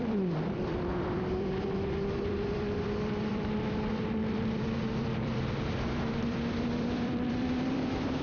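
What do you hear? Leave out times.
Kawasaki Z900's inline-four engine with an aftermarket SC-Project exhaust under way on the road.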